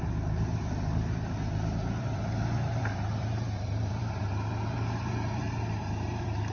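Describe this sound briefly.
Heavily loaded truck's engine running steadily with a low, even hum.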